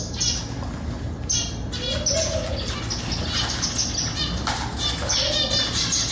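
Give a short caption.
Aviary birds chirping busily, many short high calls overlapping.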